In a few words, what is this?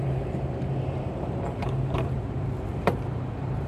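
clicks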